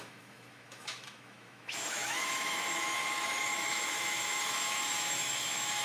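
Dyson V11 cordless stick vacuum switched on about two seconds in: its motor spins up with a quick rising whine, then runs loud and steady at a high pitch. A couple of light knocks come before it.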